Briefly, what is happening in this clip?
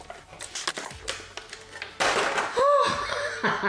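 Clear plastic packaging crinkling and crackling as hands crumple it to free small accessories wrapped inside.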